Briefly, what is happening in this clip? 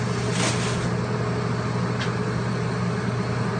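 Steady hiss of a handheld butane torch flame held against dry palm-leaf thatch, over a steady low hum.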